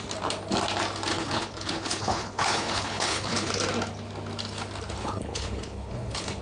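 Plastic fish transport bag crinkling and crackling in quick irregular clicks while a small hand net is worked inside it to catch the fish, over a steady low hum.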